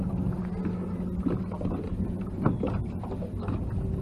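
Water moving and lapping against a small fishing boat's hull, with a few soft knocks, over a steady low hum that fades out about two seconds in.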